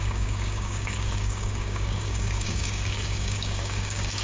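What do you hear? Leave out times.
Tomato slices frying in foaming melted butter in a nonstick pan.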